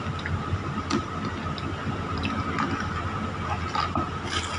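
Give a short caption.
Metal spoon and fork clicking and scraping against a plate while eating.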